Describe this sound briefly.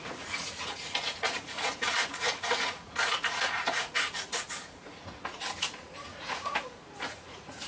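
Paper rustling and crackling as hands shift and lay cut-out magazine pieces onto printed photos on a cutting mat, in short irregular handling noises.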